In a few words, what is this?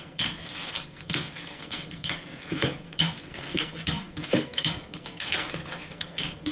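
rolling pin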